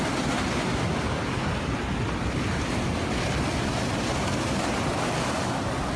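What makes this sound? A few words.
ocean surf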